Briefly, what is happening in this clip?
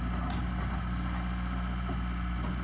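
John Deere 318D skid steer's diesel engine idling.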